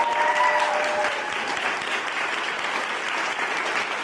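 A small group of people applauding steadily. One voice lets out a held cheer over the clapping in the first second or so.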